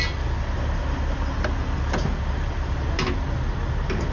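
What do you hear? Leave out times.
Semi-truck's diesel engine running with a steady low hum under an even hiss.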